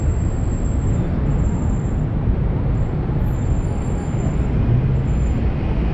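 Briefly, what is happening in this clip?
Road and traffic noise from a car driving through city streets: a steady rumble and hiss of engine and tyres.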